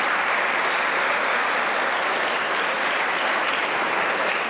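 Audience applauding steadily, a dense even clapping from many hands.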